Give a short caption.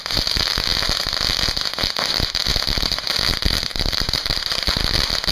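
Consumer ground fireworks going off: a dense, rapid crackling of many small pops.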